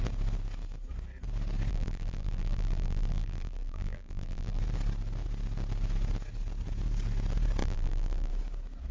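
Twenty-four Rockford Fosgate T2 12-inch subwoofers in a truck playing bass at competition volume, overloading the microphone into a distorted rumble. The bass drops away briefly several times. The air pressure is strong enough to blow hair about.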